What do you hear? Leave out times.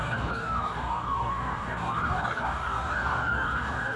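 Several emergency-vehicle sirens sounding at once.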